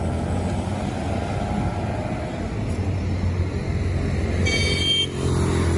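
Street traffic noise: a steady rumble of road vehicles, with a short horn toot about four and a half seconds in and a motorcycle riding past near the end.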